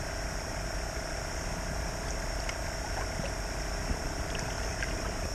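Steady creek-side ambience: a constant high insect drone, with low water stirring around wading legs and a few faint ticks.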